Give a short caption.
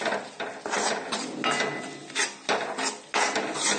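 Steel spoon scraping and clinking against a steel kadhai, stirring wheat flour as it roasts in ghee for halwa.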